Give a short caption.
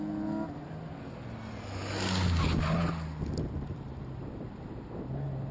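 A car's engine on an autocross run, revving hard.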